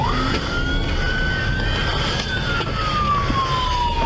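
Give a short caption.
Police car siren on a slow wail.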